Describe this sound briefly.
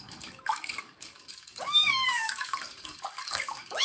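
A wet young kitten meowing during its bath: about four high calls, each falling in pitch.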